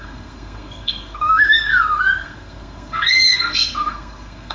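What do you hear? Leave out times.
Cockatiel calling.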